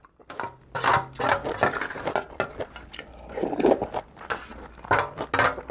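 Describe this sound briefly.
Wooden spoon scraping and clicking against a large aluminium bowl as the last of the ramen broth and bits are scooped out, with slurping of the broth from the spoon in between.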